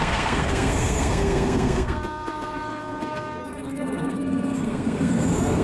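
A suburban electric train rushing past, then a steady multi-tone train horn sounding for nearly two seconds from about one and a half seconds in.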